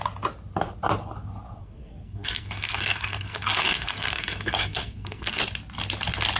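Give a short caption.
Cardboard packaging and a thin plastic bag crinkling and tearing by hand as a small die-cast toy car is unwrapped, in rustling bursts.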